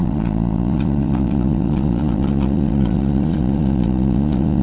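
Kubota U35-4 mini excavator's diesel engine idling steadily, with faint light clicks about twice a second.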